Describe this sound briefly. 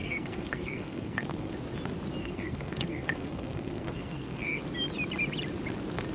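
Small birds chirping and twittering in short calls on and off throughout, over a steady low rumble of wind, with faint scattered ticks.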